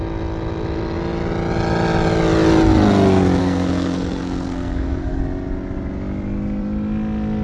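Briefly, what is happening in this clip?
Saito FG-60R3 gas radial engine of a giant-scale RC P-47 Thunderbolt flying a low pass.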